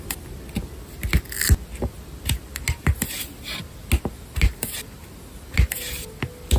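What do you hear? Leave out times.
Diamond painting pen tapping diamond beads onto the sticky canvas.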